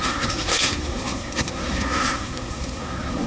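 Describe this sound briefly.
Zwartbles sheep bleating.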